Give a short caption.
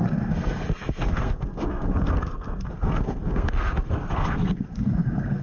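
Underwater sound picked up through a diver's camera housing.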